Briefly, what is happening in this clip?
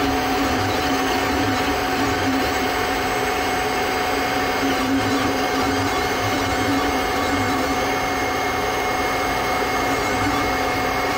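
A 3D printer standing idle with its heated bed on, its fans running with a steady hum and a thin high whine that comes and goes.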